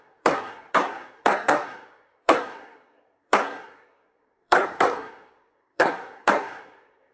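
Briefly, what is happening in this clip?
Handgun fire during a practical shooting course of fire: about a dozen shots, several in quick pairs, each a sharp crack with a short ringing decay.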